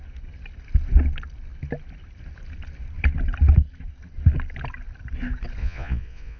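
Sea water sloshing and splashing against a camera held at the surface, over a constant low rumble of water buffeting the housing, with irregular splashes scattered through.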